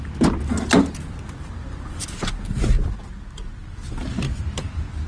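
Peugeot 306 front door being opened: two sharp clicks of the handle and latch, the second about a second in and the loudest, followed by softer knocks and rustle as the door swings open.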